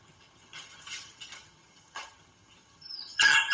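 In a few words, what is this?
dog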